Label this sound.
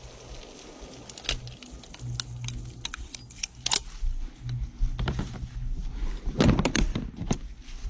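gunshot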